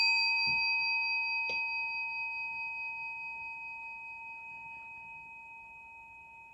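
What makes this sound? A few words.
singing bowl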